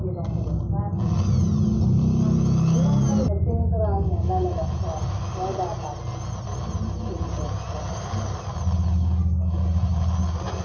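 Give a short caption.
Corded electric drill boring into a car side mirror's folding mechanism.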